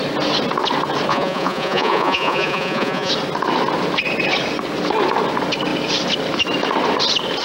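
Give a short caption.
Tennis rally on a hard court: rackets strike the ball back and forth.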